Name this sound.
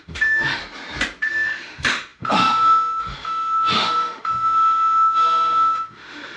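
interval timer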